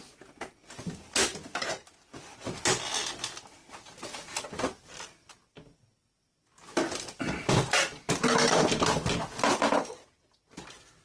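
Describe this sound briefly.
Hard plastic and metal parts of a boombox clicking, rattling and scraping in irregular bursts as it is pulled apart by hand, with short silent gaps between.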